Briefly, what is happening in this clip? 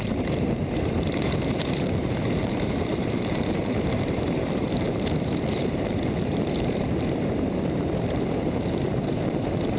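Motorcycle riding at road speed: a steady, loud rush of wind buffeting the bike-mounted camera's microphone, blended with the engine's drone and tyre noise.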